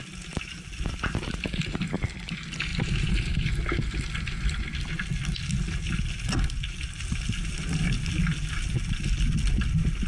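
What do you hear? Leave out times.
Underwater sound picked up by a diving camera: a dense crackle of small clicks over a low water rumble.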